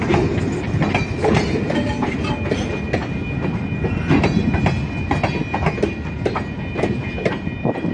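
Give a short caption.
Freight cars of a passing freight train (covered hoppers and tank cars) rolling by close at speed: a steady rumble with continuous clickety-clack of wheels over the rail joints.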